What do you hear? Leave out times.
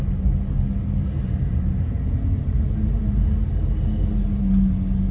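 Car driving at a steady pace: low engine and road rumble.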